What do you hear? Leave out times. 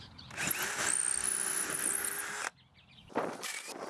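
Cordless drill/driver driving a screw through two stacked oak boards.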